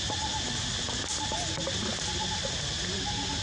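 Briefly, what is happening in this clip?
Steady insect chorus buzzing in several high pitch bands, with a few short sharp clicks scattered through it.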